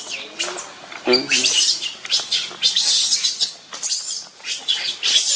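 Repeated short, high-pitched animal calls, with a brief lower call about a second in.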